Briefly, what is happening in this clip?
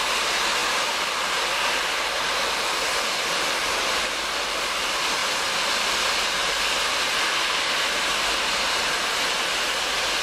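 LMS Princess Coronation Class steam locomotive 46233 standing and blowing off steam, a loud, steady hiss that does not let up.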